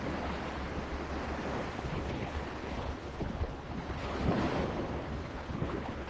漁福村, Hsiao Liouciou Island - Small beach
At the beach, Sound of the waves
Zoom H2n MS+XY
Liuqiu Township, Pingtung County, Taiwan, 1 November 2014